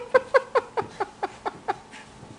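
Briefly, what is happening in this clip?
Miniature schnauzer giving a quick run of about nine short, high yelps during rough play, each dropping a little in pitch. Afterwards the sound is much quieter.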